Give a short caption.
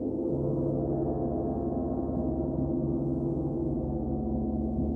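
Large hanging gongs played continuously with soft felt mallets, as in a gong bath.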